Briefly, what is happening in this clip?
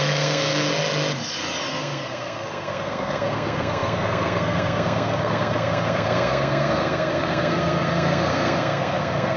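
John Deere 4430 classic super stock pulling tractor's turbocharged six-cylinder diesel running hard at full throttle while pulling a weight sled.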